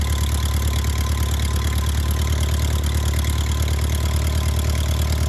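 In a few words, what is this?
aircraft engine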